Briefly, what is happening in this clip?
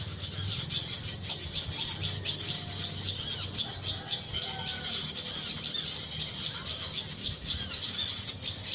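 Small birds chirping and twittering continuously in quick, high, overlapping calls.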